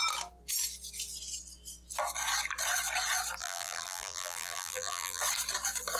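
Metal spoon stirring sodium hydroxide into water in a stainless steel mug, clinking and scraping quickly against the mug's sides from about two seconds in, to dissolve the lye. Before that, a couple of sharp metal clinks as the steel cups are handled.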